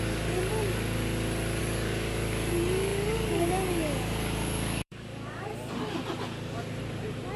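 A car engine idling with a steady low hum, which stops abruptly about four and a half seconds in.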